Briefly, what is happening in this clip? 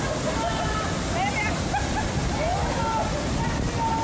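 Waterfall pouring over a rock face into a pool: a steady rush of falling water, with people's voices talking underneath it.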